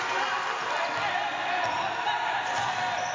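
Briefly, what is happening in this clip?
Live court sound of an indoor basketball game: a basketball bouncing on a hardwood court as players dribble, under continuous overlapping calls and chatter from players and bench.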